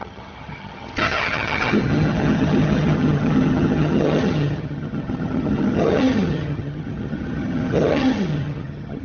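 Honda CBR1000RR (SC57) 998 cc inline-four started on the electric starter: it cranks briefly about a second in, catches and settles to idle. It then gets three quick throttle blips about two seconds apart, each rising and falling in pitch, through a Striker center-up aftermarket exhaust.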